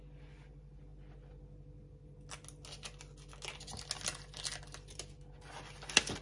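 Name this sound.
paper towel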